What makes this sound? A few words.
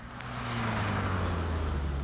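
car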